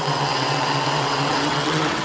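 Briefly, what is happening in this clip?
Hexacopter drone's electric motors and propellers whining from on board, the pitch shifting up and down as the motors speed up and slow down while it flies and comes in to land.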